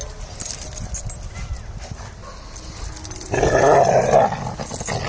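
Dogs scuffling and growling, with a loud, rough burst of about a second about two-thirds of the way in.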